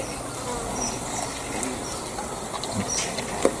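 An insect buzzing faintly, with a few soft clicks from a dog gnawing a lamb bone.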